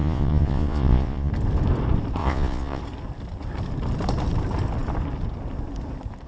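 Mountain bike riding fast down a dirt trail: wind buffeting the microphone in a steady low rumble, with the tyres on the dirt and scattered clicks and knocks as the bike rattles over bumps.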